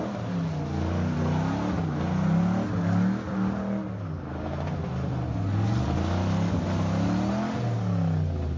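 1956 Chevrolet pickup's LS V8 revving up and down again and again, its pitch rising and falling every second or so, as the rear tyres spin in a smoky burnout, with a hiss of tyre noise underneath.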